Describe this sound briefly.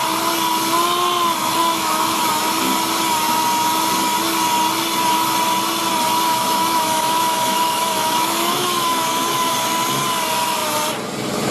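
Random-orbital (DA) palm sander running while it is worked over primer on a car body panel: a steady whine that wavers slightly in pitch, with the hiss of the sandpaper on the primer.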